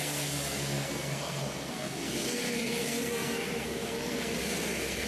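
Motor vehicle engine running close by: a steady hum over a low rumble, its pitch shifting about halfway through.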